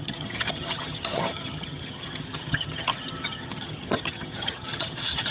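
Scattered light clicks and taps, several in all, over a faint steady background hiss.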